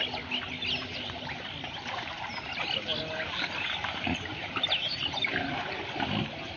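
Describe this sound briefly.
A herd of black pigs wallowing in mud, with a few low grunts, over a constant chatter of many small high chirping calls.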